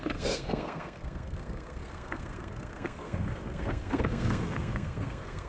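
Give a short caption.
Propain Ekano electric mountain bike riding a trail: tyres running over the dirt.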